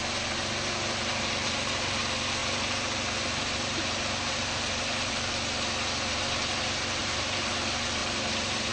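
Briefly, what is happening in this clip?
Chicken and vegetables sizzling as they fry in a frying pan.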